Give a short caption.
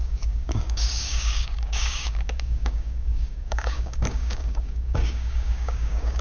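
Quilting fabric being handled as a seam sewn with water-soluble thread is pulled out.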